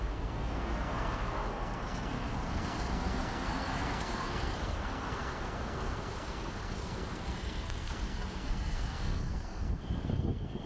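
City street traffic: cars going by, a steady wash of engine and tyre noise that swells for a few seconds as vehicles pass close.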